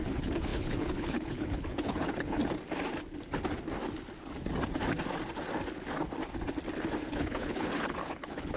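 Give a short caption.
Wind buffeting an action camera's microphone on a mountain bike descending a steep trail, mixed with tyre noise on dirt and the bike rattling over rough ground. The noise is loud and continuous, broken by many small knocks.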